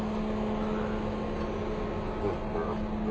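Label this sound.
engine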